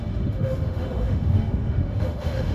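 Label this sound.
train wheels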